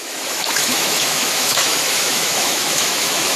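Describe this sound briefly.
Steady rush of a shallow rocky stream.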